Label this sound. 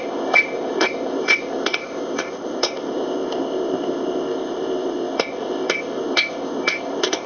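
hammer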